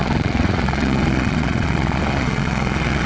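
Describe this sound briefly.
Bell Boeing V-22 Osprey tiltrotor hovering in helicopter mode: its two big proprotors make a loud, rapid, steady beat over the rushing noise of its turbine engines.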